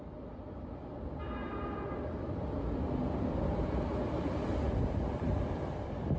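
Hankyu train's electric horn giving one short tone, a little under a second long, about one and a half seconds in, as the train approaches. The train then comes past at speed, its running noise growing steadily louder, with one sharp clank near the end.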